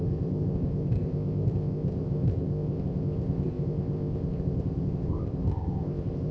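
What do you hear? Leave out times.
Steady cabin noise of a Boeing 717 airliner in flight, heard from inside by a window seat: an even, deep rumble of the rear-mounted Rolls-Royce BR715 turbofan engines and the airflow over the fuselage.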